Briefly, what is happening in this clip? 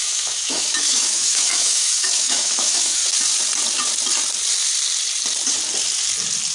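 Capsicum, tomato and onion frying in oil in a pan with a steady sizzle.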